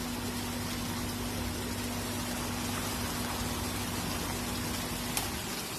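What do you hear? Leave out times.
Water gushing steadily.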